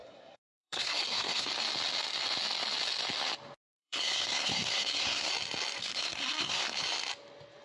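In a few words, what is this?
welder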